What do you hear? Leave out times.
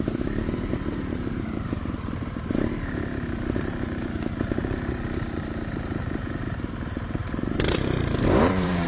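Trials motorcycle engines running close by, rising and falling in pitch as the throttles are blipped several times.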